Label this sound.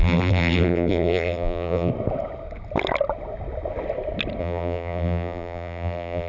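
water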